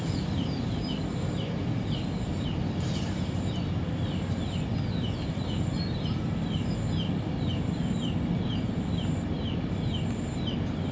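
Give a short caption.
Outdoor ambience at a pond bank: a steady low rumble.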